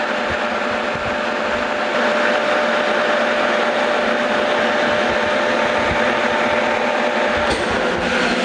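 Metal lathe running with its chuck spinning while a light finishing pass is taken on a small metal pin. A thin steady whine ends about seven seconds in, as the tool comes off the work.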